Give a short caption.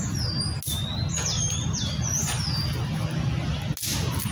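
Sharp snaps and clicks of thin dry sticks being broken and handled over smouldering embers, several in all.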